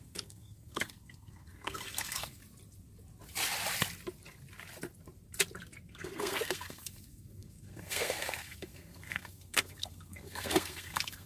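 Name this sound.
water splashing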